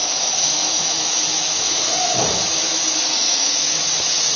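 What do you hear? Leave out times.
A steady, high-pitched hiss of a running machine.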